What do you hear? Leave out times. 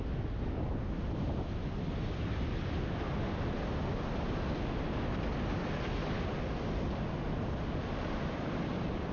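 Rough sea surf breaking and washing up a stepped concrete sea wall, with strong wind buffeting the microphone.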